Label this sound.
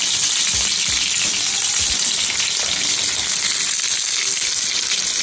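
frying food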